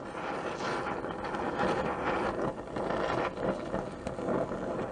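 Gas torch flame hissing steadily while silver solder is melted onto a nut, with a few faint crackles.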